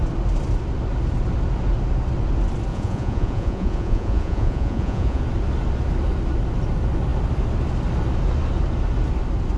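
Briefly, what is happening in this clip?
Steady road and engine noise of a car driving along a highway, heard from inside the cabin, heavy in the low end and unchanging.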